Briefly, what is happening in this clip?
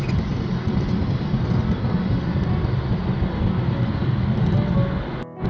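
Road noise of a moving car heard from inside the cabin.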